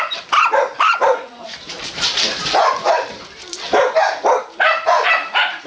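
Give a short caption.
Several dogs barking loudly and rapidly, their barks overlapping in quick runs.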